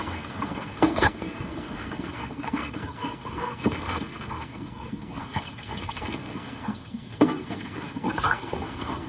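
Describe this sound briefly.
XL bully dogs lapping water from a metal pail and panting.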